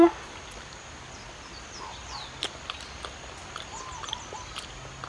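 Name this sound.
birds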